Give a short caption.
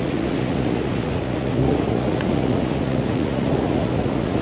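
Thunder rolling almost without pause over steady rain, the rumble swelling several times.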